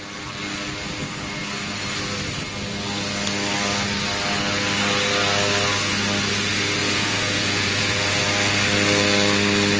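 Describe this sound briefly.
Pilatus PC-6 Porter's engine and propeller running at taxi power, a steady droning hum.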